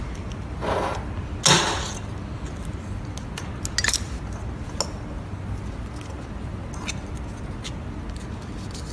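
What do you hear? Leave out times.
Hard plastic EAS golf security tags being handled and set down on a desk.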